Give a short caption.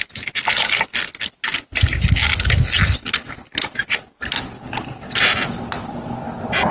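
Plastic ignition coil packs being handled and pressed into their sockets on an engine's valve cover: a run of small clicks, taps and scrapes.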